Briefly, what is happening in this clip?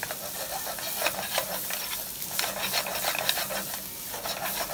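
A steel spoon stirring thick chickpea curry in a hot frying pan on a gas flame.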